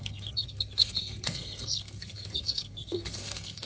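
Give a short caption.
Four-day-old baby chicks peeping constantly in rapid, high cheeps, with scattered knocks and rattles from their wooden wire-mesh cage being handled.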